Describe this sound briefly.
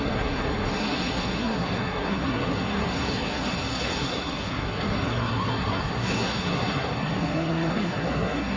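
Busy city street traffic: cars and buses passing electric trams, a steady rumble and tyre hiss.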